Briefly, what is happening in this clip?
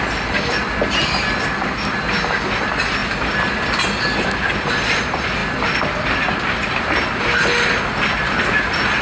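Freight train rolling past: steel wheels clicking and clacking over the rail joints car after car, with a faint wheel squeal now and then.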